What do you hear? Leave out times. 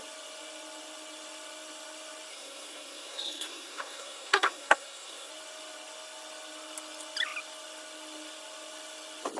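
Steady hum with a few short squeaks and sharp knocks as a plastic dress form is handled.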